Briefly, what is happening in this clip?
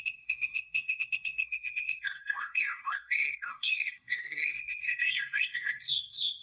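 White-rumped shama (murai batu) singing.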